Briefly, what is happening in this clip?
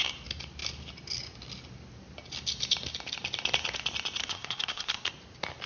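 Metal pick scraping and crumbling pressed powder blush in a plastic compact pan.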